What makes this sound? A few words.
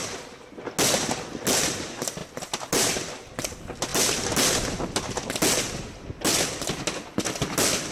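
fireworks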